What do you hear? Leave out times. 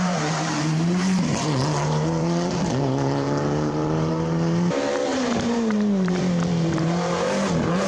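Rally car engines driven flat out, their pitch climbing through each gear and dropping sharply on shifts and lifts, over several cut-together passes, with some tyre squeal.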